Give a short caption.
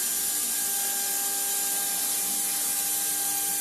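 CNC router spindle running with a fine engraving bit cutting into a fibreboard panel: a steady whine over rough cutting noise.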